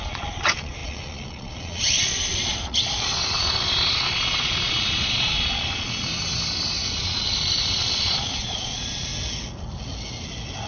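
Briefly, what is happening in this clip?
Axial SCX24 micro RC crawler's small electric motor and gearbox whining in spurts as it drives, the pitch wavering with throttle.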